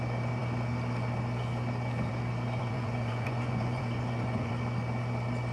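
Steady electrical hum of a saltwater aquarium's pump or filter, with a few faint ticks and one sharp click near the end.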